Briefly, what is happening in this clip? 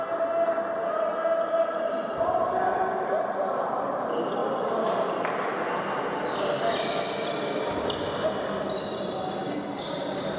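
Indoor handball game: players calling out and a handball bouncing on the court, with knocks of play echoing in a large sports hall.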